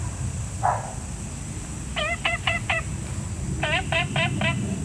青蛙ㄚ 婆的家, Taomi Ln., Puli Township - Frog chirping and Insect sounds
Frogs chirping, Small ecological pool, Insect sounds, Dogs barking
Zoom H2n MS+XY
Puli Township, 桃米巷11-3號